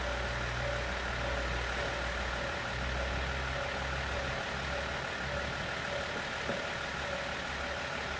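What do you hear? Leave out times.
KiHa 48 diesel railcar's engine running as the train pulls out along the platform.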